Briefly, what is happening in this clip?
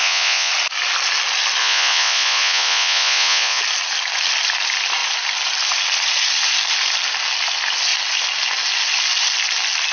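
Chicken drumsticks sizzling as they shallow-fry in oil on a flat iron griddle: a steady crackling hiss.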